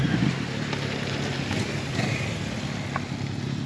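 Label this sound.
motorcycle engine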